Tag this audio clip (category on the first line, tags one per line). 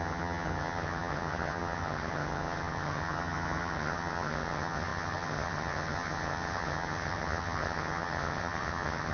Soundscapes > Nature
data-to-sound
phenological-recording
Dendrophone
weather-data
alice-holt-forest
raspberry-pi
soundscape
nature
modified-soundscape
artistic-intervention
sound-installation
field-recording
natural-soundscape